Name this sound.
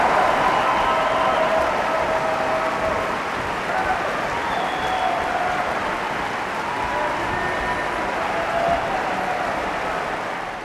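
audience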